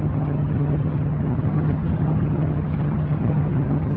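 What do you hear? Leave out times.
Wind buffeting the microphone, a steady low rumbling noise that flutters unevenly.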